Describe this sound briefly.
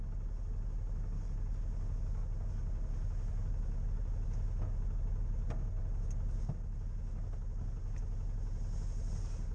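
Side-by-side UTV engine idling steadily while the vehicle sits stationary.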